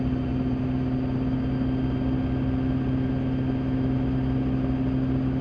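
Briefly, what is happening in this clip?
Rotorway kit helicopter in flight, heard from inside the cockpit: the engine and rotors make a steady, unchanging drone with a strong low hum.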